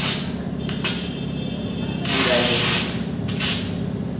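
Short hissing spurts of acetylene gas from the nozzle of a homemade calcium carbide and water gas torch, held to a lit match: four bursts, the longest and loudest lasting nearly a second near the middle. The gas flow is weak and the flame is not catching properly.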